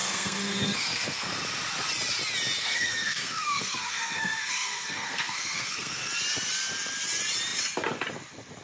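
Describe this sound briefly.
Handheld circular saw running and cutting through thick slabs of wood, a steady motor hum under dense cutting noise.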